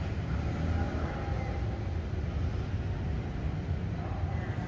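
Steady background ambience: a constant low rumble like distant traffic, with faint indistinct voices.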